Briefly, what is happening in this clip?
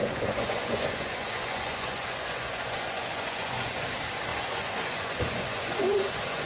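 Food sizzling in a frying pan as it is stirred, a steady hiss.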